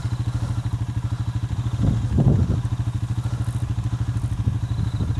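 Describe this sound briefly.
Vehicle engine running steadily at a low, even speed.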